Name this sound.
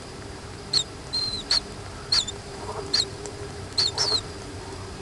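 kingfisher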